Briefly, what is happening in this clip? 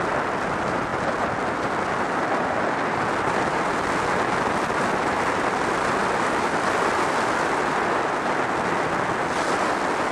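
Steady rush of wind over a helmet-mounted camera on a motorcycle cruising at road speed, with the engine and tyre noise blended in underneath.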